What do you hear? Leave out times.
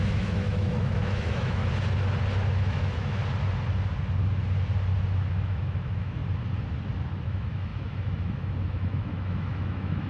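Airbus A330-300 airliner's jet engines passing on its landing approach.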